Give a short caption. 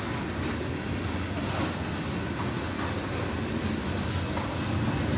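Loaded coal cars of a long freight train rolling past.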